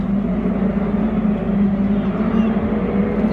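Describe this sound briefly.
Steady low drone of racing car engines running at an even pitch, with no revving or passing rises.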